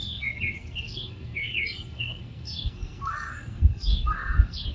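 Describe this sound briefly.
Birds singing in light wind.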